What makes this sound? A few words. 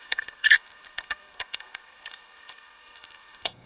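mouse click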